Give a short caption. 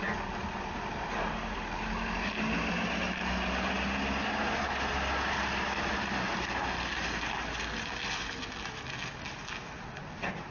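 Ford F-450's 6.7-litre Power Stroke V8 turbo-diesel running as the utility truck is driven slowly around a lot.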